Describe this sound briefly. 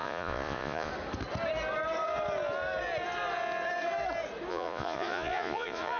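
Coaches and spectators shouting over one another around a grappling match.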